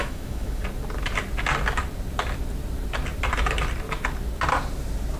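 Typing on a computer keyboard: a run of separate keystroke clicks at an uneven pace.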